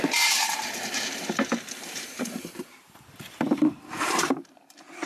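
Horse feeding from a bucket hung on a wooden fence post: irregular knocks of the bucket and its metal handle against the wood, with brief rustles of feed.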